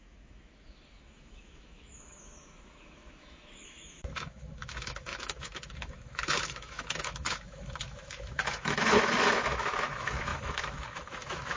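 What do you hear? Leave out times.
A bird chirps a few short, falling notes.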